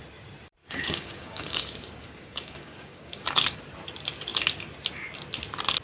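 Hands squeezing and shaping handfuls of shredded raw cabbage in a wet egg and gram-flour batter in a glass bowl, making faint, irregular squishes and crunches that stop near the end.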